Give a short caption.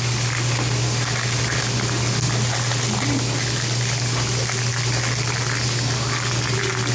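Clear plastic bag of Lego Technic pieces crinkling as it is handled and opened, with small irregular crackles, over a steady low hum from a running dishwasher.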